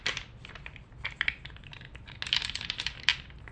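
Small square paint jars clicking and knocking against one another and sliding on paper as hands gather them up, a loose string of light clicks and rustles that is busiest about two and a half seconds in.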